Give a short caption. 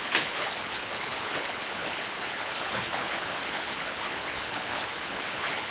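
Steady hiss with a few light metallic clicks.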